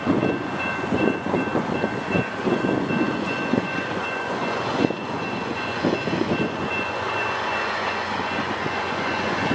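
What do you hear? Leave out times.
Diesel locomotives of a BNSF coal train approaching and passing under power.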